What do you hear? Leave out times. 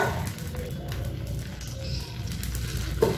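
Batter being ladled into a hot, oiled kuzhi paniyaram pan: a faint sizzle.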